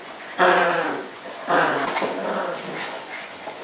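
Bearded collie puppies vocalizing while playing over a toy: two short pitched calls, about half a second and nearly two seconds in, the first the loudest.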